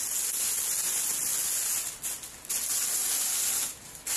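Clear plastic bag crinkling and rustling as a folded tripod stand is pulled out of it, in three bursts with short pauses between.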